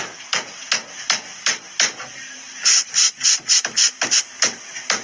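Renovation work banging on a house wall: sharp, evenly spaced hammer-like blows, about three a second, with a short break a little after one and a half seconds in.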